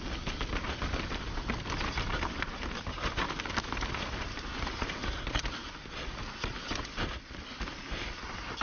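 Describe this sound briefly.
Mountain bike ridden fast down a dirt trail: wind rumbling on the camera microphone, with tyres on loose ground and the bike rattling and clattering over bumps.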